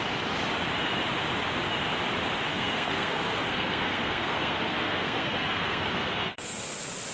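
Steady rushing of a waterfall and rocky stream, an even wash of water noise. Near the end it cuts suddenly to a brighter, hissier stretch of water sound.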